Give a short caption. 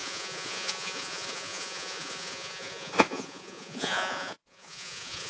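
Chicken curry sizzling in a large aluminium pot, with the scrape and clack of a metal spatula stirring it against the pot's sides.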